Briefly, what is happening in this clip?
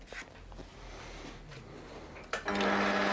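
A few light clicks.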